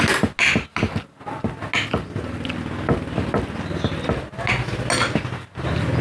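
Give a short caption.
A metal spoon clinking and scraping on a plate as food is scooped up and eaten, in scattered sharp clicks with short mouth and eating noises between them.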